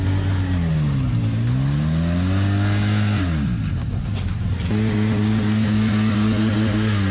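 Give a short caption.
Quad bike engines running.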